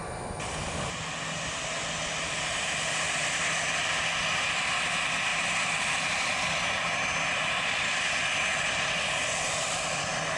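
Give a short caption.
Airbus A320's two turbofan engines running at low taxi power: a steady whine over a low hum that swells and eases slightly.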